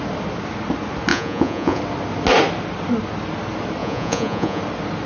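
Scissors snipping and clicking at the packing tape on the end of a cardboard tube: a handful of short sharp clicks, the loudest a brief crack about two seconds in.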